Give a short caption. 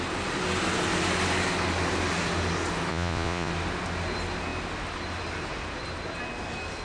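Street traffic.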